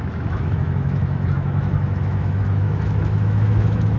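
Vehicle engine running steadily, heard from inside the passenger cab as a low drone, with one short sliding higher-pitched sound near the end.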